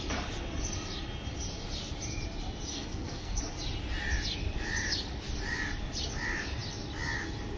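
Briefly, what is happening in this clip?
Outdoor birds calling.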